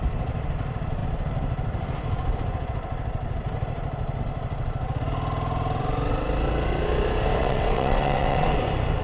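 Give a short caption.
Honda CRF300 single-cylinder engine running under way on a gravel road, over steady wind and road noise.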